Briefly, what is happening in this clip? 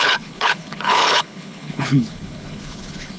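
Mason's trowel scraping over concrete blocks and mortar in a handful of short, separate strokes.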